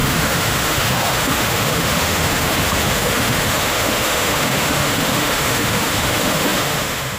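Steady rushing of a rocky creek's running water, fading out near the end.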